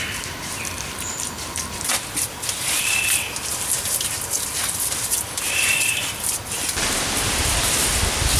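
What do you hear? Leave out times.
Bare hands scraping, scooping and pressing wet mud.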